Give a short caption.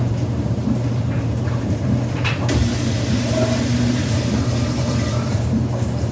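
Samsung front-load washing machine running with a single wet towel in the drum: a steady motor hum as the drum turns, with scattered soft knocks as the towel tumbles.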